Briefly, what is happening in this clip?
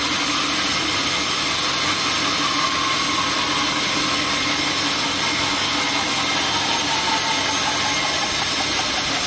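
Band sawmill running steadily as its blade saws a slab off a teak log.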